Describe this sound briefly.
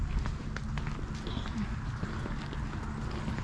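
Footsteps on a wet paved walkway over a steady wind rumble on the microphone.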